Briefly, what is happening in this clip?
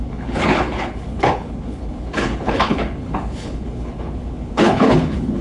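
Knocks and rattles from a kitchen wall cupboard and its contents as a cat rummages inside it, head and paws in the shelf. About six separate bumps.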